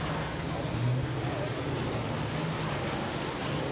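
Fórmula Truck race truck's turbo-diesel engine running, a steady low drone with faint high whistles falling in pitch every second or so.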